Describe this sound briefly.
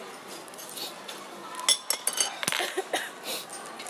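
Tableware clinking.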